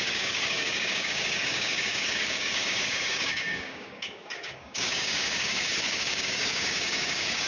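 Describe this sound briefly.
Pneumatic impact wrench hammering steadily as it tightens the nuts where the leaf spring clamps to a lorry's axle.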